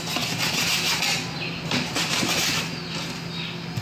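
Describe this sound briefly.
Kitchen knife cutting meat on a plastic cutting board: irregular knocks and taps as the blade strikes the board, over a steady low hum.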